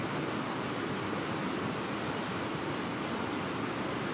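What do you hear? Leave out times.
Fast-flowing mountain stream rushing steadily over rapids, an even, unbroken wash of water noise.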